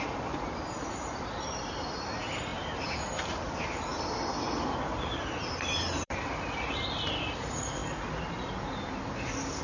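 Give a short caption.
Small birds chirping and calling, many short scattered chirps and trills, over a steady outdoor background hiss. A single sharp click with a momentary dropout comes late on.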